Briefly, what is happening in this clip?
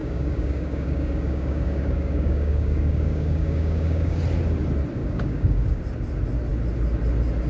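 Car driving slowly through town with the windows open: steady engine and road rumble heard from inside the cabin.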